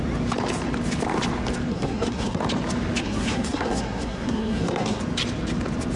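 Tennis serve and baseline rally on a hard court: sharp racket-on-ball strikes about every second and a quarter, with footsteps and shoe scuffs on the court between them.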